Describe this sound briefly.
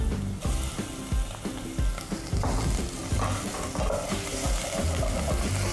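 Minced chicken sizzling in hot oil in a stainless steel saucepan, stirred with a wooden spatula that now and then scrapes and knocks against the pot.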